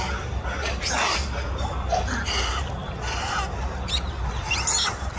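Water splashing as macaques swim, a few short splashes over a steady low hum.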